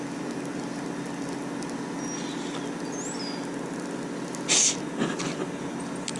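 A steady low motor hum. Over it there is a short bird chirp about two to three seconds in, and a brief loud hiss about four and a half seconds in.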